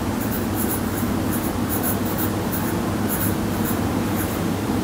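Pencil scratching on sketchbook paper in a run of short, quick strokes, faint, over a low steady hum.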